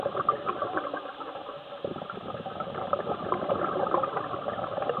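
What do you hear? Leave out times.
Scuba diver's exhaled bubbles from the regulator, heard underwater as bubbling, crackling bursts with quieter stretches between breaths.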